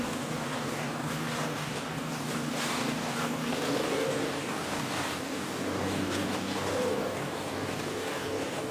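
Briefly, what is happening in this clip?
Boat engines running as a steady low hum whose pitch shifts a few times, over a steady rush of wind and water.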